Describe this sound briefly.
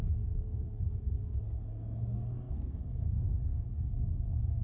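Cabin sound of a Volkswagen Tiguan driving slowly on a rough dirt track: a steady low rumble of engine and tyres, the engine note rising and falling a little.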